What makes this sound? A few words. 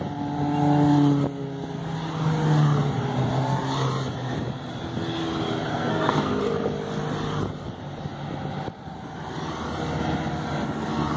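motorcycles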